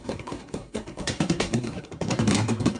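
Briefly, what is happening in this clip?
A small toy whirling inside a latex balloon as it is swirled, rattling rapidly against the rubber.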